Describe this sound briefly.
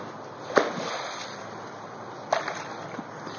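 Swimming-pool water sloshing and lapping in the wake of a jump, with three short sharp clicks.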